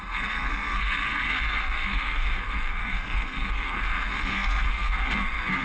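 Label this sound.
wind noise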